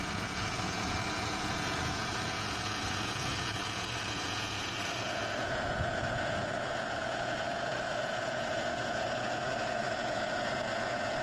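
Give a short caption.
Steady mechanical hum of an engine or pump heard through the water, carrying a few held tones.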